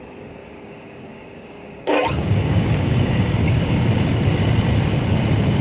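Motor-driven wire wheel brush scrubbing rust off the steel barrel and chisel of a pneumatic chipping hammer. It is quiet at first, then turns suddenly loud about two seconds in and stays a steady, dense scratching whir.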